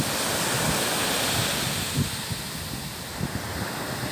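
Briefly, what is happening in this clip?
Surf washing onto a sandy beach, with wind gusting and buffeting the microphone.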